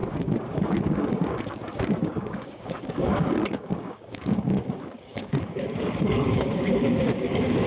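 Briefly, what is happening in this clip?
A cyclocross bike rumbling and rattling over rough ground, heard through a camera on its handlebars. Its tyres and frame make an irregular noise.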